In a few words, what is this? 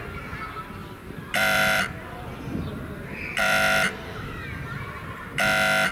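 level crossing buzzer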